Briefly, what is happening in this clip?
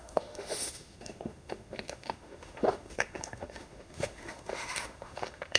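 Close-miked mouth sounds of eating chocolate ice cream from a plastic spoon: irregular wet lip smacks, sucking and chewing clicks, with the spoon scraping and tapping in the paper cup now and then.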